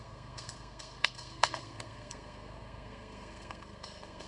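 A steady low hum with a few sharp clicks over it, the two loudest a little under half a second apart, between one and two seconds in.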